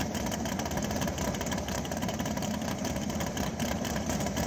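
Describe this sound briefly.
Two Fox-body Mustang drag cars idling at the starting line, revved in short bursts while staging.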